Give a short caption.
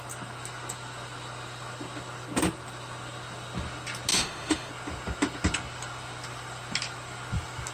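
Scattered clicks and knocks of the cassette deck's casing and parts being handled during reassembly.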